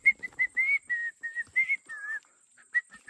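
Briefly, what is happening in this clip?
Whistling: a quick run of short whistled notes at nearly one pitch, with a brief dip in pitch.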